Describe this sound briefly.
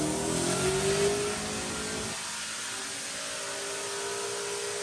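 Turbocharged LS V8 in a Honda S2000 running on a chassis dyno.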